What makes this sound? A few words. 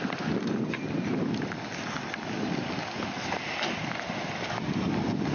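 wind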